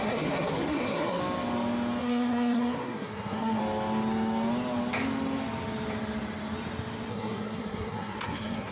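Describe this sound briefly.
Forklift driving and lifting pallets, its motor note rising and falling in pitch with the moves.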